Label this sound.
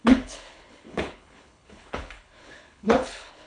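footsteps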